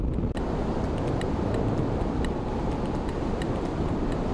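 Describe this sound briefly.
Motorcycle running steadily at road speed, its engine rumble mixed with wind rush on the microphone.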